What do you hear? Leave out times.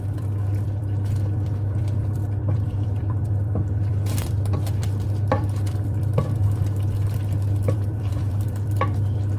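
Wooden spoon stirring mixed vegetable stew in a square pan, with scattered knocks of the spoon against the pan.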